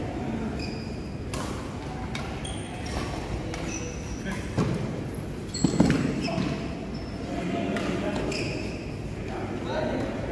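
Badminton rally: racket strings striking a shuttlecock, a sharp click every second or so, with a louder hit a little past the middle. Short high squeaks of shoes on the court mat come between the hits, echoing in a large hall.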